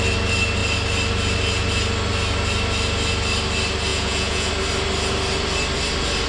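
Electric-motor-driven industrial machine running steadily: an even mechanical hum with a constant high whine over it.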